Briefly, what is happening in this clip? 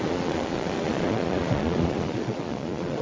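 Ocean surf.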